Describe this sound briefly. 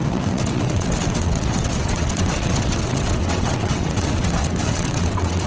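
Narrow-gauge slate wagons of the engineless gravity train freewheeling downhill: a steady rumble of wheels on rail with a few sharp clicks, and no engine.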